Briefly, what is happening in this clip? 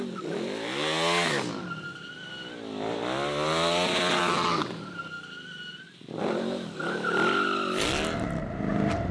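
KTM motorcycle engine revving hard in three swells, its pitch climbing and falling each time, with tyre squeal as the bike slides through the turns.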